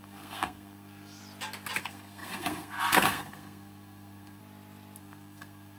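Handling noise as a laptop motherboard is moved on a workbench: a light click about half a second in, a few small knocks, then a louder, longer rubbing noise about three seconds in. A steady electrical hum runs underneath.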